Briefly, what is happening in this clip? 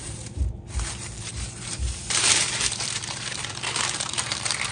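Plastic cling wrap and wax paper crinkling and rustling as a ball of cookie dough is unwrapped and rolled out flat with a wooden rolling pin between sheets of wax paper.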